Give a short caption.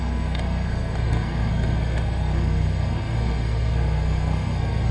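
Needle-nose pliers working the metal tabs of a tail light bulb socket against its metal housing: a few faint ticks.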